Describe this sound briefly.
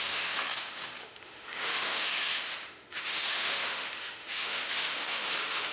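Large sheet of brown kraft paper crumpled and twisted by hand: aggressive crinkling in continuous surges of crisp crackles, with a few brief lulls.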